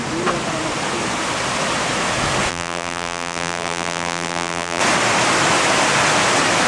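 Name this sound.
falling water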